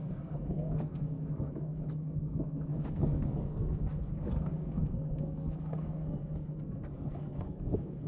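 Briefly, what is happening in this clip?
Bass boat motor humming steadily at one pitch, with many short knocks of choppy water slapping the hull.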